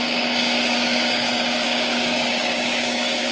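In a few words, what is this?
egg beater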